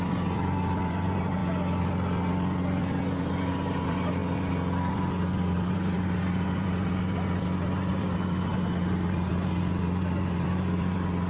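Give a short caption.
Fishing trawler's engine running steadily: a constant, even low drone.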